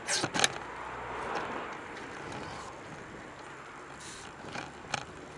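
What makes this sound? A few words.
bicycle ride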